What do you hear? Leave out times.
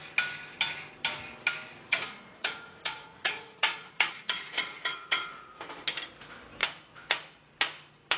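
Hammer blows on a stainless steel sheet clamped in a vice, bending it into a bracket.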